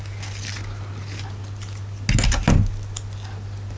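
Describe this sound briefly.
Scissors snipping card with two sharp single snips.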